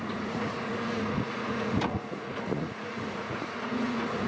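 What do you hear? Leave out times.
Large Volvo crawler excavator's diesel engine running steadily under working load, with a constant hum, while it loads soil into a dump truck. A few short knocks of dirt and clods landing in the steel truck bed.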